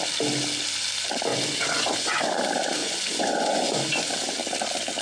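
Chopped onion and leek scraped off a wooden chopping board into a hot saucepan of olive oil, sizzling in short spells as each lot lands.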